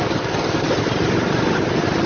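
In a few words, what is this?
motorcycle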